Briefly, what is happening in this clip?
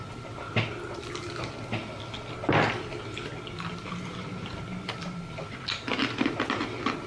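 Mouth sounds of eating fried chicken wings: quiet chewing and wet lip smacking and finger licking.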